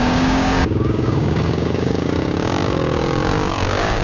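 Off-road vehicle engine revving hard under acceleration, its pitch climbing, then a sudden switch just under a second in to a steadier engine note.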